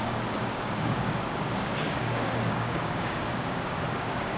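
Steady rushing background noise with a low, even hum underneath.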